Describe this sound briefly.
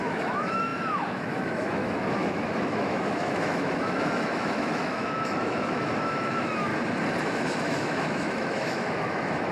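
Roller coaster train running on its track with a steady, heavy rumble, while the riders scream several times in long held cries.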